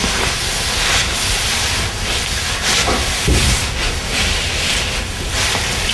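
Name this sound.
body movement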